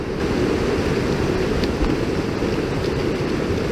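Steady rush of river water flowing over a shallow stream bed.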